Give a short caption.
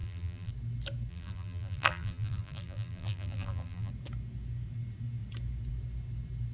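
Light scattered clicks and taps of fingers and small parts on an iPod Touch's metal shield and frame as it is put back together, with a few sharper clicks, over a steady low hum.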